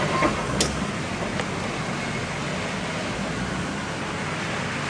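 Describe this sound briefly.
Four-wheel-drive engines working up a rutted sandy track.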